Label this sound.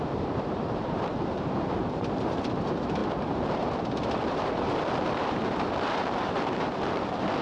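velomobile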